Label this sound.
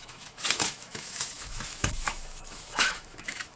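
card pack wrapper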